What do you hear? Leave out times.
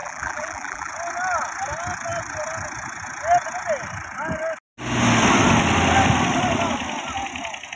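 Diesel tractor engines labouring in deep mud.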